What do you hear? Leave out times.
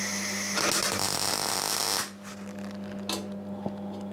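Clarke MIG welder laying short dabs of weld into small holes in thin steel mower deck.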